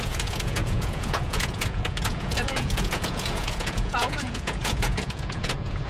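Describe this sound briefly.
Hail and heavy rain pelting a car's roof and windshield, heard from inside the cabin: a loud, unbroken clatter of countless hard hits over the rush of the downpour.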